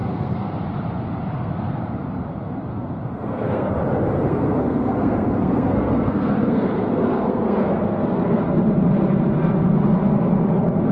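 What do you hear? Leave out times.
Jet engines of a Boeing 777. First a landing 777-300ER's GE90 engines pass and fade.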